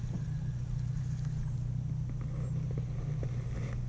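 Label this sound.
boat motor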